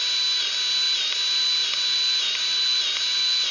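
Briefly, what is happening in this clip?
Battery-powered grease gun's motor running with a steady whine, pumping grease through its hose into a trailer wheel hub's bearing buddy to fill it until the spring piston rises.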